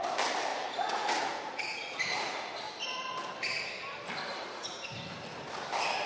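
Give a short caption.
Squash ball being struck by rackets and hitting the court walls in an irregular rally rhythm, echoing in a large hall, with voices in the background.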